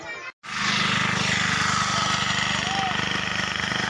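An engine running steadily close by, with a fast, even pulse and a low hum. It comes in loud after a brief silence about half a second in. A short chirp rises and falls about three seconds in.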